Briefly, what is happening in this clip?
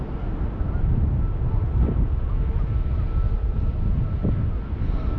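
Wind buffeting the microphone of a camera carried outdoors while walking, a steady rumble throughout, with a thin steady high-pitched tone running under it.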